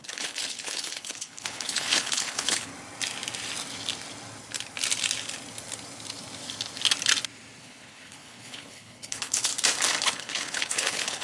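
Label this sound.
plastic wrapper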